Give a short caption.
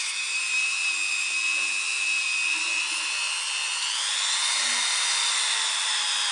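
Dremel rotary tool running a felt polishing wheel loaded with metal polishing compound against a chrome brake caliper piston.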